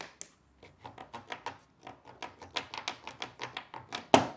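A quick run of light clicks and taps, about four or five a second, with one louder knock near the end, as plastic packers are worked out from under an aluminium bifold door frame.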